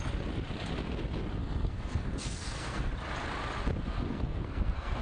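Fire engines and a Land Rover fire tender driving past with their engines running, and a sharp hiss of air brakes about two seconds in.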